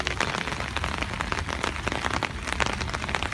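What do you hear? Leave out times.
Rain falling steadily, with many small drops ticking close by.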